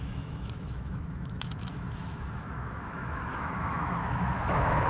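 A steady low outdoor rumble, with a vehicle's tyre noise swelling near the end as it passes; a single sharp click about one and a half seconds in.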